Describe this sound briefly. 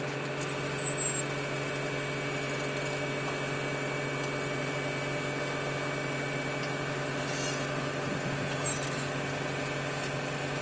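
Vögele Super 1800-1 tracked asphalt paver's diesel engine running steadily as the paver crawls down the lowbed trailer's ramps.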